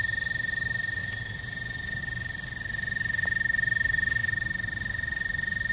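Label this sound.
insect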